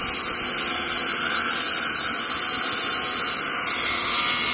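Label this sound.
circular saw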